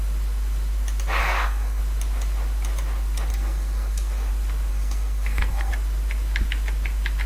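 Light clicking at a computer: a few scattered clicks, then a quick run of about five a second over the last two and a half seconds. A short soft rustle comes about one and a half seconds in, and a steady low electrical hum runs underneath.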